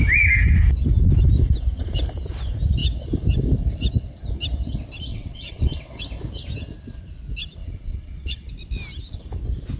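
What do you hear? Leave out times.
Low rumbling with thumps throughout.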